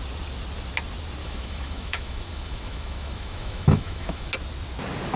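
A handful of separate sharp clicks and one duller knock from fishing tackle being handled in a kayak after a missed strike, as the rod and lure are taken in hand; the knock, about three and a half seconds in, is the loudest.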